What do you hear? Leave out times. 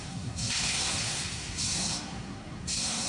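Propellant venting on a fuelled Terran 1 rocket on the launch pad.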